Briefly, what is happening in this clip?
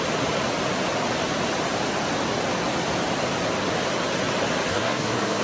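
Steady rushing of a swollen river in flood, the water running high and rough through rapids.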